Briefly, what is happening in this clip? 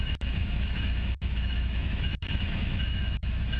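Train passing with a steady rolling rumble.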